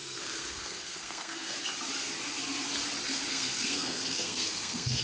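Water running steadily from a tap, with a short thump near the end.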